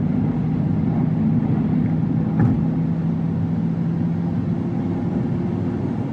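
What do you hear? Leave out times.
Steady road and engine noise of a car driving at highway speed, heard from inside the cabin.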